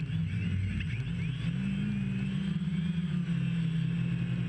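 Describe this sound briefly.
DJI Phantom quadcopter's four motors and propellers buzzing loudly, picked up close by the GoPro mounted on the airframe, with a thin high whine above.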